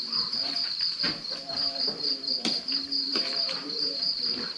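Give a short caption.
Crickets chirping in a fast, even pulse.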